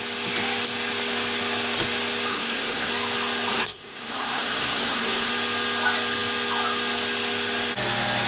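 Plastic clips of an Acer Aspire V Nitro laptop's screen bezel snapping as the bezel is pried off by hand: a series of sharp snaps, the loudest about three and a half seconds in, some of them tabs breaking off rather than unclipping. A steady hum and hiss runs underneath.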